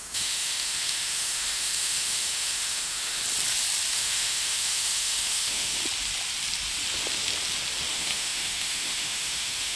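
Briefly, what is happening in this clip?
Steak sizzling on a flat stone heated over a campfire.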